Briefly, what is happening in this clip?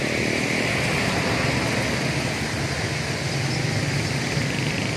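Street traffic with motorcycles running past, mixed with the continuous twittering of a huge flock of swallows gathered on overhead wires.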